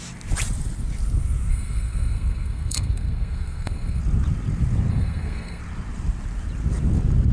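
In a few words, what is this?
wind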